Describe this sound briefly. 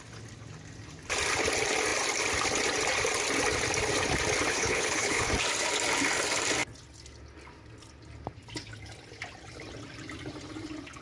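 Water rushing and splashing in a steel tray as split chickpeas (chana dal) are rinsed.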